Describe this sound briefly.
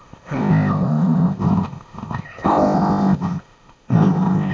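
A Pekingese dog and a cat squabbling over a bone.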